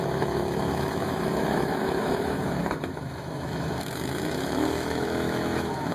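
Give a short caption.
Several riding lawn mower engines running at once.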